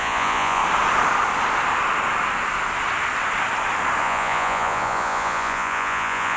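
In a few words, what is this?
jet airliner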